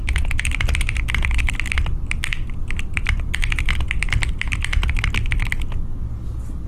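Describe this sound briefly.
Fast, continuous typing on a Simpler60 mechanical keyboard with ThicThock Konpeitous linear switches in a PC plate, with plate and case foam: a pretty muted, even patter of keystrokes.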